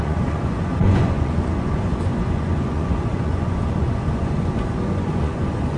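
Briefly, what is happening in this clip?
Steady outdoor background noise by a street and parking lot, broken by two loud thumps.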